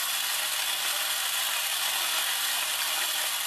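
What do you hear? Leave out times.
Clockwork spring motor of a 1935 Hoge Popeye tin wind-up rowboat toy running, its gears whirring steadily as the rowing mechanism works Popeye's arms and oars.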